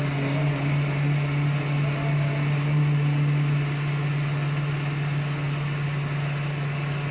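Engine of the crane lifting a concrete bridge beam, running steadily with a low hum and a faint high whine.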